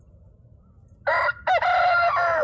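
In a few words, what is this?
rooster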